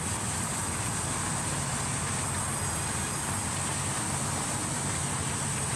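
Bench circular saw ripping a wooden plank lengthwise: a steady high whine over a low motor hum, running without a break.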